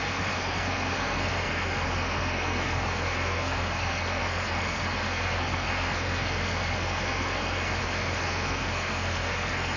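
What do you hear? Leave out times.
Large vertical band-saw mill running, its blade cutting lengthwise through a thick timber slab on the carriage, with a loud, steady noise.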